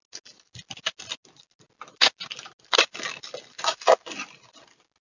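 Foil trading card pack wrapper being torn open and crinkled by hand: soft scattered crackles, with a few sharper crinkles and tears in the middle that stop about three-quarters of the way through.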